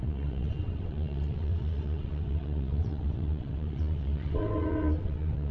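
A train horn gives one short blast of a multi-note chord, well under a second long, about four and a half seconds in, over a steady low rumble.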